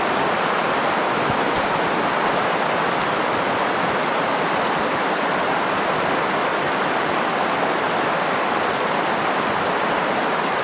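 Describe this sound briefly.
Steady rush of river water running over shoreline stones.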